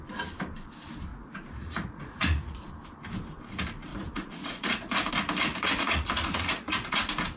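Light clicks and taps of a metal bolt and washer being handled against a wooden cot base rail and turned in by hand, coming thick and fast in the second half, with one sharper knock near the end.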